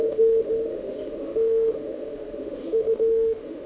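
Weak Morse code (CW) signal on the 40-metre amateur band, received on the Shared Apex Loop array through an Elecraft K3: a keyed tone of dots and dashes near 500 Hz over steady band noise, heard through a narrow CW filter.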